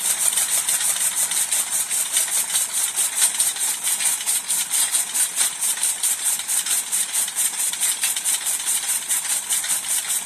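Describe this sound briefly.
Massey Ferguson 240 tractor's three-cylinder diesel engine running steadily, driving a chaff cutter through a long power take-off shaft while green fodder is fed in and chopped.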